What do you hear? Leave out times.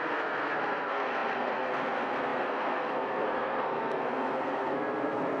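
Northrop B-2 stealth bomber's four turbofan jet engines in a low flyover.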